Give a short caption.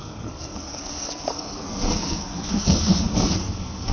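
Rumbling handling noise and rustling from a camcorder being carried low to the ground.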